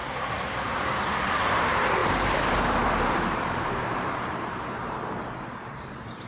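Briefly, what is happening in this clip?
A passing vehicle.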